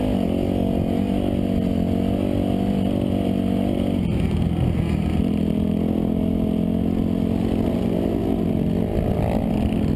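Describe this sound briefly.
Dirt bike engine running hard at riding speed, heard from on the bike, its revs rising and falling with the throttle.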